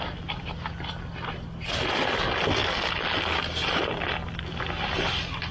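A fabric bag being opened and rummaged through by hand: rustling and crinkling with small clicks and knocks of things inside, loudest from about one and a half seconds in until about four and a half.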